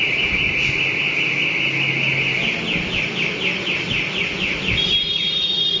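Reco aftermarket motorcycle alarm's siren sounding on a Honda CB150F: a fast warbling tone, then quick rising whoops about five a second, then a steady higher beep near the end as it cycles through its tones.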